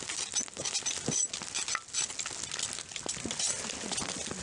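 A gloved hand rubbing and scraping the charred hair off a singed caribou head: a dense, irregular run of scratchy crackles and rustles.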